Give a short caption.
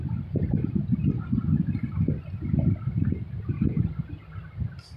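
Wind buffeting the microphone outdoors.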